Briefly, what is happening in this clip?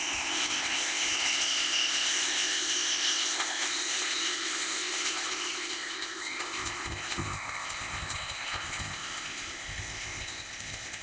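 Small electric motors of a radio-controlled toy bulldozer whining steadily as it drives on its tracks.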